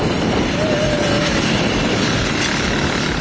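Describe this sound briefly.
Four-stroke 150cc engine of an XA150 gas ATV running steadily as the quad is ridden.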